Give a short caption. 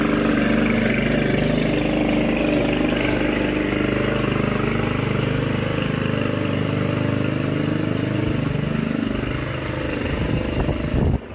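Walk-behind petrol lawn mower engine running steadily under load as it cuts grass.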